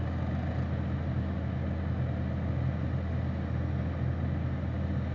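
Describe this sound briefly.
Case IH 1680 Axial-Flow combine and a grain-cart tractor running steadily side by side.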